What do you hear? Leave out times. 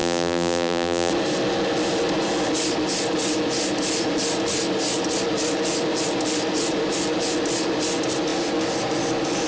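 Airbrush spraying primer: a continuous hiss of air and paint that flickers rapidly in its highest part. Underneath it runs a steady low hum.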